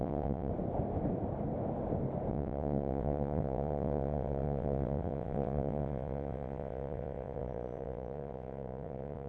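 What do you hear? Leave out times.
Nilgiri Mountain Railway train running: a steady rumble with a whining tone that wavers up and down.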